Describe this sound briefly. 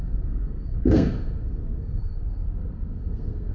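Outdoor city ambience.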